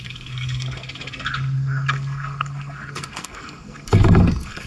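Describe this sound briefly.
Canoe paddling.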